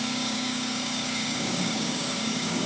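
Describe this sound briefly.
Double-axis CNC wood lathe running as it turns two baseball bat blanks.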